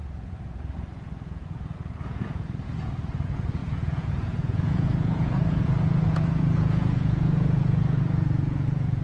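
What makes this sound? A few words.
motor vehicle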